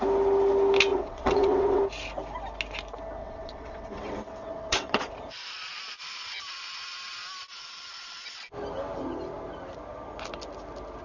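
Drill press boring through a small steel plate, an even hiss of cutting lasting about three seconds, followed by a few light metallic clicks as a bolt and nut are handled.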